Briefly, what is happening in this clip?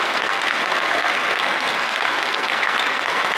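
Large concert audience applauding steadily, a dense continuous clapping that eases slightly over time.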